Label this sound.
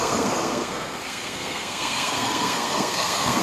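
sea waves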